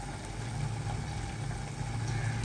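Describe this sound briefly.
Broad beans cooking in oil in an aluminium pan with a faint sizzle, over a steady low hum.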